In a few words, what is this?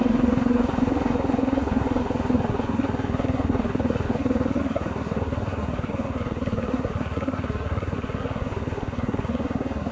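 motorcycle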